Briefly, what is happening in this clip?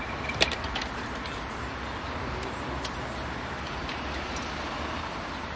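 Steady rumble of street traffic, with a few sharp metallic clicks of hand tools on the engine.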